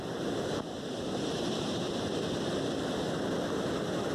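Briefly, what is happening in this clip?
Waterfall rushing steadily.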